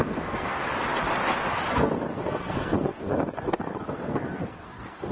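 Freight train of tank cars rolling past below, a steady rumble that turns patchier and uneven about halfway through.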